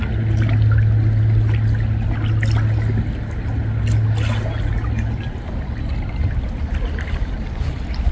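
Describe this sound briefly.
A low, steady engine hum that swells and fades several times, over faint water lapping and small clicks at the shore.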